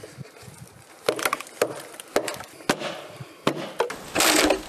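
Hatchet blows knocking into a fresh ash log in a run of sharp separate strikes. Near the end comes a longer, louder rush of noise as the log splits open lengthwise.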